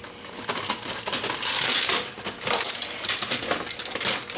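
Circuit board of a Cisco desk phone being worked loose and lifted out of its plastic housing: a run of scraping and rattling about one and a half seconds in, with sharp plastic clicks scattered through.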